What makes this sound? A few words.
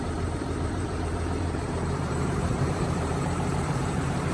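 tractor engine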